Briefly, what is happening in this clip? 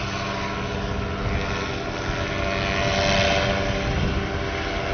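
Paramotor engine and propeller running at high climb-out power as the powered paraglider gains height after take-off, steady with slight rises and falls in pitch. Wind buffets the microphone underneath.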